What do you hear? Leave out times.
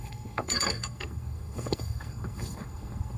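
Hand tools clinking and clicking on engine parts as a wrench is worked onto the serpentine belt tensioner.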